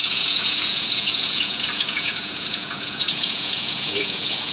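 Flour-coated chicken deep-frying in hot oil in a steel wok: a steady sizzle of bubbling oil.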